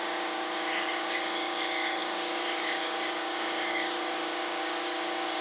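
Air compressor running steadily, a hum of several steady tones, under the hiss of an air spray gun spraying primer.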